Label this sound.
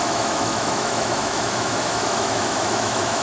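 workshop machinery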